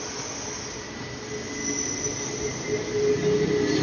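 Yellow Line monorail train running at the elevated station, a steady electric whine with several held tones over street noise, growing louder about three seconds in.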